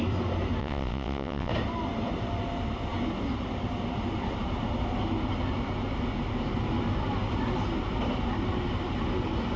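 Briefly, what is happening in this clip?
Electric train running at speed, heard from inside the carriage: a steady rumble of wheels on rail with a faint motor whine that slowly rises in pitch as it accelerates, and a couple of sharp clicks.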